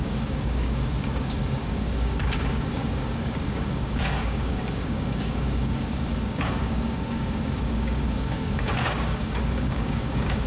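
Four dull knocks and clunks as a motorcycle wheel and tire are set down on a tire-changer turntable and shifted into place over its rim clamps, the loudest about three and a half seconds in, over a steady low hum.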